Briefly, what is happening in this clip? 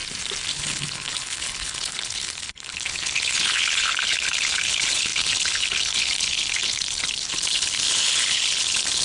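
Battered cauliflower pakoras (gobi pakora) sizzling in hot oil in a frying pan as they are turned.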